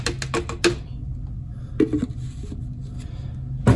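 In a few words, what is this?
bullets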